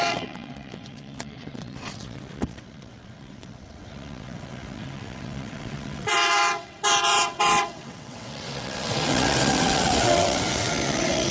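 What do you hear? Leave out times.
Freight train diesel locomotive horn: one short blast.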